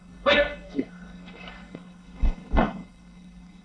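A short vocal sound about half a second in, then two quick dull knocks close together near the end.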